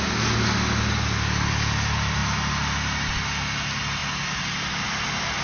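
A steady mechanical drone: a constant hiss with a low hum under it, the hum easing off about three and a half seconds in.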